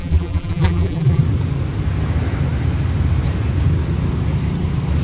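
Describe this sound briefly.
Busy road traffic.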